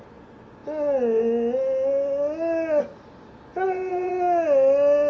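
A dog howling in long drawn-out calls: the end of one call right at the start, then two calls of about two seconds each, each dipping in pitch and then holding steady.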